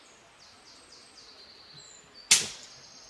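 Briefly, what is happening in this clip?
A wood fire crackling with three sharp pops.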